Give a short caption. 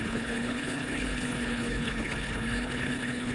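Ski-Doo Renegade 1200 snowmobile's four-stroke three-cylinder engine running under way at a steady pitch.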